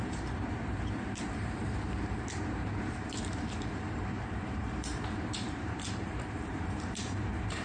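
Close-up eating sounds: chewing with irregular sharp wet mouth clicks and smacks, about one to three a second, over a steady low hum.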